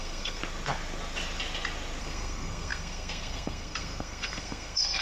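Scattered light metallic clicks and taps from metal fittings being handled, with a sharper click about five seconds in, over a low steady hum.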